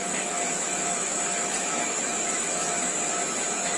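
Steady faint hiss and electrical hum with a constant high whine, the background noise of the recording, with a few faint ticks of a ballpoint pen writing on paper.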